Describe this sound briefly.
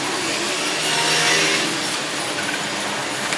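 Butcher knife slicing the skin away from a raw pig's head: soft cutting and handling noise with a few short sharp clicks.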